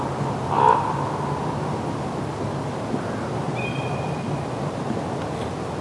Russia, Arkhangelsk Region, river Shirshima - raven in the forest
raven in the forest, spring
ворон в лесу весной
13 May 2012, 17:00